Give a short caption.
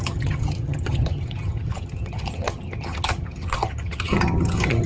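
Dog gnawing a raw meaty leg bone: wet chewing with scattered sharp crunches and cracks.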